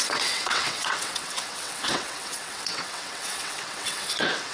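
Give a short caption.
Cardstock scrapbooking label and sticker sheets being slid, lifted and set down on a table: scattered taps and rustles of paper.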